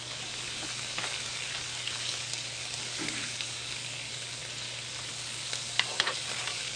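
Pieces of fine-tooth shark frying in a pan: a steady sizzle over a low hum, with a few light clicks.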